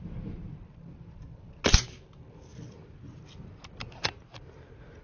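AF500 PCP air rifle firing a single shot about one and a half seconds in: one sharp crack with a short tail. About two seconds later come two lighter metallic clicks of the bolt being worked to cock it, with a brief low rumble at the very start.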